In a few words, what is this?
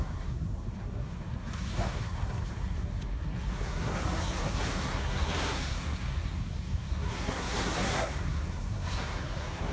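waves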